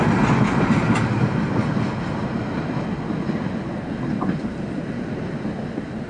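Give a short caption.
Loaded container wagons of a freight train rolling past on the track: a steady rumble and clatter of wheels over the rails, with thin high ringing tones.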